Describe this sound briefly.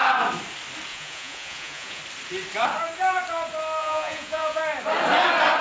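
A large group of trainees shouting a chant together in unison, loud and massed.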